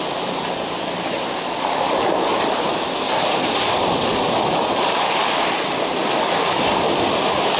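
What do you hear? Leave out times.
Sea surf breaking and washing up a pebble beach.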